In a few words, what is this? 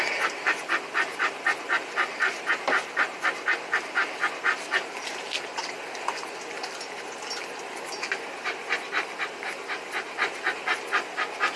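dog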